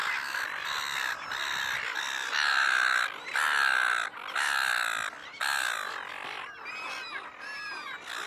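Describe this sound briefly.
A flock of silver gulls calling, many short calls overlapping in a continuous chorus with brief lulls.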